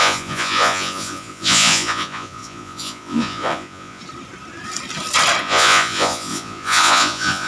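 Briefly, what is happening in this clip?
Hands kneading and squeezing boiled cassava mixed with grated coconut in a plastic bowl: irregular squishing and rustling strokes, with the hand now and then scraping the bowl. A faint steady high whine runs underneath.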